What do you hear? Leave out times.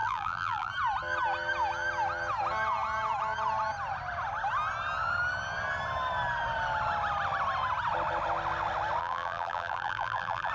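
Several police sirens wailing out of step with one another from a convoy of patrol vehicles.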